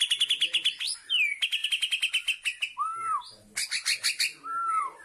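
White-rumped shama of the Borneo type singing: fast trills of rapidly repeated notes, then a few lower, arched whistles and another quick run.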